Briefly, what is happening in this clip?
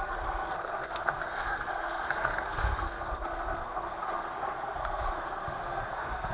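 Swimming-pool water heard from underwater.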